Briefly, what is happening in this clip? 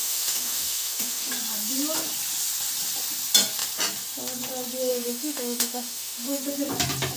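Food frying in oil in an iron kadai on a gas stove, sizzling steadily, while a metal spatula stirs and scrapes against the pan.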